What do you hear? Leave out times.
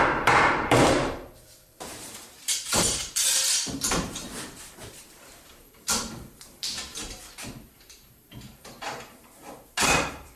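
Sharp knocks on wood.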